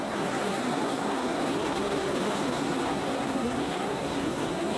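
Steady wash of ocean surf around shoreline rocks.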